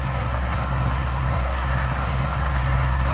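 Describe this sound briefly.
Big John Deere row-crop tractor's diesel engine running steadily at low speed as the tractor drives slowly on dual rear wheels.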